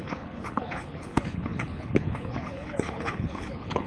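Tennis rally on a clay court: a series of sharp pops from the racket striking the ball and the ball bouncing, several of them a half second or so apart, with footsteps on the clay.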